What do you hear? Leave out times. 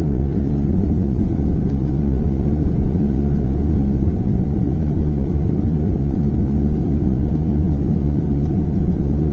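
Airliner cabin noise from jet engines, a loud steady rumble heard from inside the cabin.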